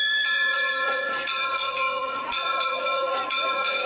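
Church bells ringing, several bells of different pitch struck over and over so their tones keep sounding, with people's voices in the crowd underneath.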